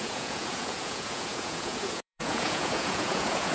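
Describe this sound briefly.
Small waterfall in a rocky jungle stream, white water pouring steadily over rocks into a pool.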